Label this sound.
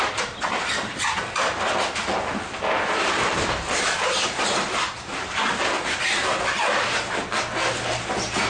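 fabric rustling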